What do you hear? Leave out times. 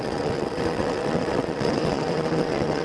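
Motorcycle engine running at a steady cruising speed on an expressway, its drone holding an even pitch under a constant rush of wind and road noise.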